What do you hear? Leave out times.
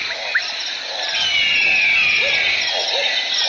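Nature ambience: steady insect buzzing.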